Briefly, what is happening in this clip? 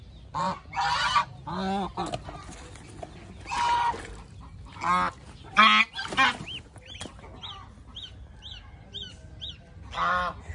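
Domestic geese honking again and again in short calls with pauses between.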